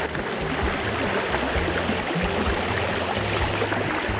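Shallow river flowing over rocks: a steady, even rush of water.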